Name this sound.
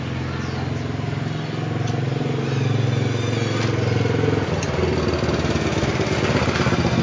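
motorcycle engine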